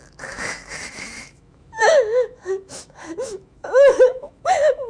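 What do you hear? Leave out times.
A woman's voice in acted crying, whimpering and wailing in long, wavering, drawn-out sobs.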